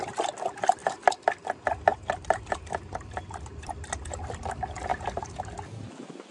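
A corroded outboard-motor wiring connector jiggled up and down in a plastic jar of baking-soda water: quick, splashy taps and sloshes, several a second, stopping about a second before the end. It is being washed to clear corrosion from its contacts.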